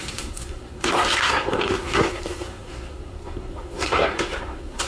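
Light rustling and a few soft clicks from hands handling items, in two short bouts: one about a second in and one about four seconds in.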